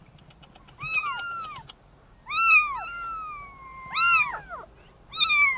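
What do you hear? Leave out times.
Young kittens meowing over and over.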